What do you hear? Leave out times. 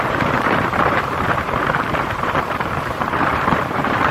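Steady rush of wind buffeting the microphone of a motorcycle ridden at speed, mixed with road and riding noise.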